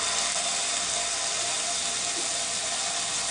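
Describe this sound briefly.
Sous-vide-cooked chicken breasts sizzling in hot olive oil in a stainless steel pan as they sear.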